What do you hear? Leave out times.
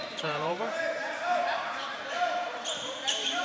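Basketball game in an echoing gymnasium: the ball bouncing on the hardwood court, with players and spectators calling out throughout and a few short squeaks.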